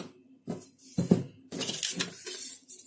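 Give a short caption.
Hands handling a wooden block on a wooden table: a few sharp knocks as the block is turned over and set down.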